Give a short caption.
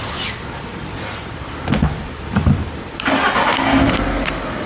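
A ThinkPad laptop booting into its BIOS setup.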